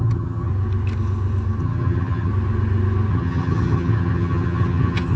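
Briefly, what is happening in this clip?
Diesel locomotives of a CSX coal train running: a steady low engine drone with a thin, steady higher tone above it.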